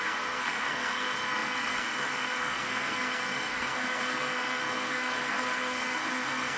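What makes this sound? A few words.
blender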